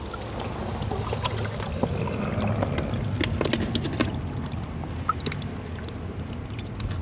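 Water trickling, with a few short light knocks and taps scattered through it, the sharpest about three and a half seconds in.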